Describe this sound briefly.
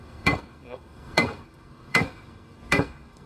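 Hand hammer striking red-hot steel on an anvil during a forge-weld attempt.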